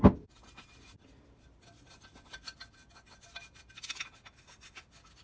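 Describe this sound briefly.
A thin metal pick scraping and scratching inside the cast-iron body of a Stanley No. 5 bench plane, clearing out packed wood debris. There are a few sharp knocks.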